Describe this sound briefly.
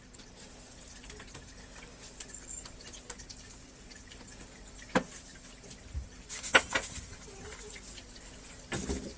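Cats eating dry kibble from bowls.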